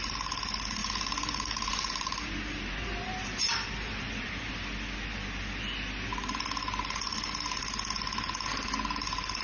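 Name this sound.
laser welder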